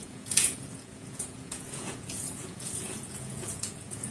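Close-up sounds of a person eating rice and sambar by hand: wet chewing and sharp mouth clicks, the loudest about half a second in, with fingers squishing rice on the plate.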